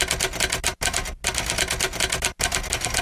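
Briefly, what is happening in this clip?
Typewriter keys clacking rapidly: a short burst.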